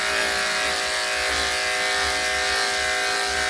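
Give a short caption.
Electric dog grooming clippers fitted with a #5 blade running steadily, a constant motor hum, as they trim a Yorkshire Terrier's body coat.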